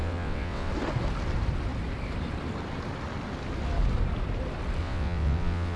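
Wind buffeting the microphone in a steady low rumble, over the rushing of choppy sea water.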